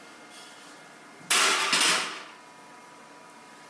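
Loaded barbell being racked on a bench press: two metal clanks about half a second apart as the bar and its plates hit the rack hooks, ringing briefly after the second.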